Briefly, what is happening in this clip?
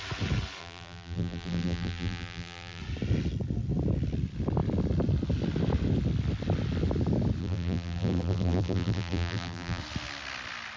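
Goosky RS4 electric RC helicopter flying: a steady rotor and motor whine under a gusty rush that swells and fades as it passes overhead.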